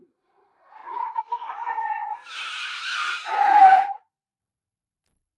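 Car tyres squealing as a car brakes hard and skids to a stop: a wavering squeal joined by a rush of skidding noise, loudest about three and a half seconds in, then cut off suddenly.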